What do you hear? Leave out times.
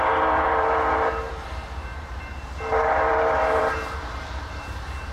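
Multi-chime air horn of the approaching BNSF freight locomotive sounding a series of blasts, mostly long with one short, in the pattern of a grade-crossing warning. A steady low rumble runs underneath.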